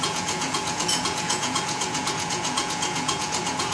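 Diesel injection-pump test bench running a JAC truck's electric rotary fuel-injection pump under test, with a rapid, even ticking of the injectors spraying into the measuring glasses over a steady whine and hum.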